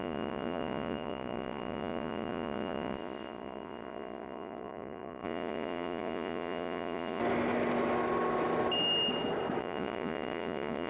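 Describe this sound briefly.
Hydraulic bar feeder for a CNC lathe running with a steady mechanical hum as it pushes a metal bar forward through its feed tube.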